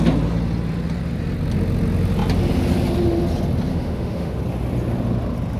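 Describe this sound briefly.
Road traffic passing on a paved highway: engine and tyre noise.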